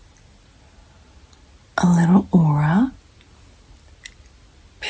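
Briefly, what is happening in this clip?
A woman's soft, half-whispered voice speaking three short phrases, with quiet pauses between them.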